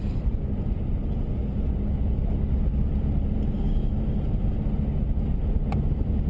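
Steady road and engine noise inside a moving car's cabin, with a single sharp click near the end.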